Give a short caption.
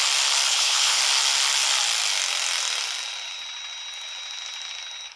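Yato YT-82902 12 V cordless electric ratchet running free with nothing on its drive, its motor and gearhead whirring with a steady high whine.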